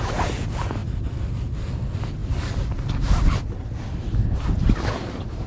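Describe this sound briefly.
Irregular rubbing and rustling handling noise close to the microphone, in several short scrapes, over a steady wind rumble.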